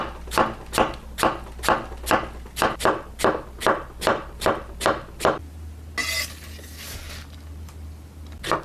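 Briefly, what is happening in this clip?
Kitchen knife chopping peeled raw potatoes on a wooden cutting board.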